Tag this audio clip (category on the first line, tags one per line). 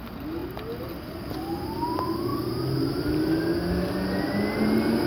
Soundscapes > Urban
rail
tram
tramway